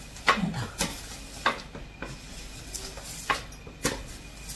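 Long-handled bristle broom sweeping a tiled floor: about six faint, short brush strokes at an uneven pace.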